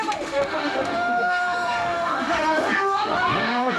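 Many people talking over one another at once: overlapping, excited chatter from a small crowd of partygoers.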